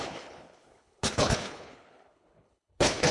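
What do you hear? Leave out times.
Aerial fireworks bursting overhead.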